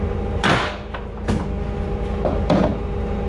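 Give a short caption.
Irregular sharp knocks and clatter of pallet handling on a truck trailer's floor, about ten in all, over a steady machine hum.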